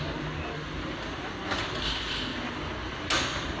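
Antweight combat robots striking each other: a fainter knock near the middle, then a sharp, loud hit about three seconds in.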